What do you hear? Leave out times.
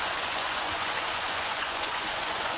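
Steady rush of running water.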